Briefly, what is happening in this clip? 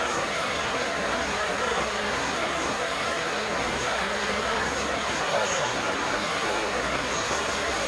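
Steady rush of a mountain river's flowing water, with faint, short high chirps now and then.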